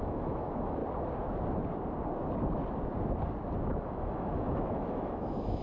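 Wind rumbling steadily on the microphone. About five and a half seconds in, the higher hiss of rushing whitewater comes in over it.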